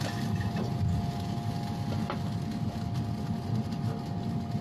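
A pellet grill running with a steady mechanical hum, while metal tongs lift smoked rib racks off the steel grate, giving a couple of sharp metal clinks, the clearest about two seconds in.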